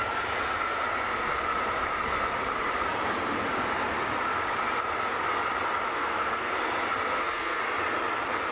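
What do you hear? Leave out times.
A long freight train passing behind an electric locomotive: a loud, steady rolling noise of wagon wheels on the rails.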